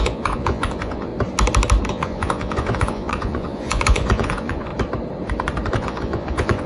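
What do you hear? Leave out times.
Typing on a TM680 mechanical keyboard fitted with milky black switches and an Akko jelly black spacebar: a steady, dense run of key clacks, with a few louder strokes scattered through.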